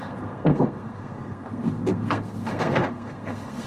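A few scattered knocks and scrapes from people shifting about on a rusty metal stair and railing. The strongest knock comes just under a second in, with softer ones later.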